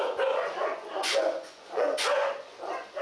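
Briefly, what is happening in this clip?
Two Rottweilers vocalising as they play-fight.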